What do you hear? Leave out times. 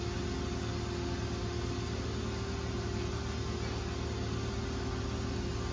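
Diesel engine of a Link-Belt 75RT rough-terrain crane running steadily while the crane holds and slowly lifts a suspended load. It is heard from inside the operator's cab, with a steady hum held above the engine's low rumble.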